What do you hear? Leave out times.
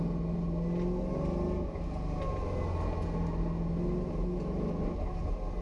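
Engine of a 1972 Chevrolet Nova Pro Touring car, heard from inside the cabin during a hard autocross run. The revs climb and drop again and again as the car accelerates, slows and shifts through the course.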